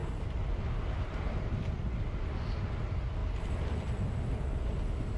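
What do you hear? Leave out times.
Wind buffeting the microphone while riding, a steady low rumble. Road traffic passes.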